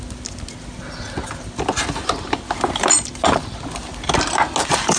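Scattered clicks and knocks of the pressure washer's hard plastic housing being handled and shifted over the motor, starting about two seconds in, with the sharpest knocks around the middle.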